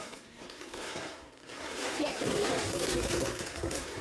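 A bag full of wrapped candy rustling and crinkling as it is picked up off the floor and lifted, growing louder and busier about halfway through.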